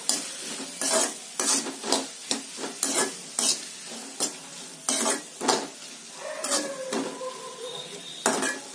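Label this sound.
stirring pan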